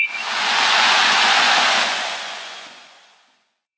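Stadium crowd noise, an even wash of applause and cheering that swells in the first second, holds, then fades out to silence about three and a half seconds in. A brief high tone sounds at the very start.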